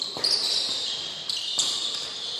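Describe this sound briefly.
Badminton doubles rally in a large, echoing sports hall: rackets striking the shuttlecock and players moving on the court, mixed with people's voices.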